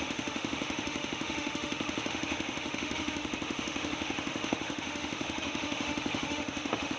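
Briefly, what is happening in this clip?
Homemade engine-driven circular saw running steadily while sengon wood is fed through it.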